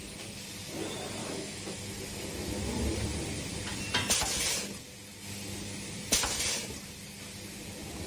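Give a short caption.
Pneumatic eyelet-setting heads of an automated tarpaulin eyeleting machine punching grommets into PVC sheet.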